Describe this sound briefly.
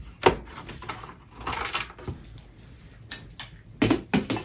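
About half a dozen scattered clicks and light knocks as the memory-slot retention latches are pressed open and the RAM modules are pulled out of their slots on a desktop PC motherboard.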